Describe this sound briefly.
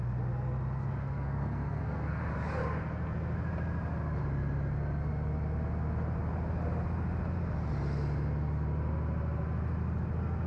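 Honda Gold Wing's flat-six engine running while riding in traffic.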